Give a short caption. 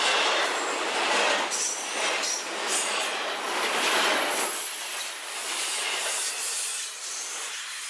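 Double-stack container train passing close, with steady wheel and rail noise and clacking over rail joints. After a cut, a freight train led by a GE ES44AH diesel approaches, its rumble building.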